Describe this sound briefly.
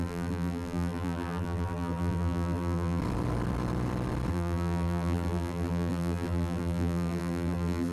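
Suzuki SV650 V-twin engine running at steady highway speed, heavily overlaid by wind rushing over the bike-mounted camera.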